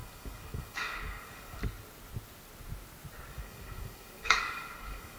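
Low, irregular thumps of footsteps and camera movement as a player walks, with three short sharp cracks at about one, two and nearly four and a half seconds in, the last the loudest and ringing briefly.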